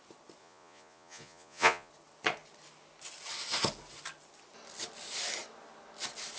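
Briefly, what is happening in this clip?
Kitchen knife cutting food on a cutting board, in short runs of sharp strokes with pauses between.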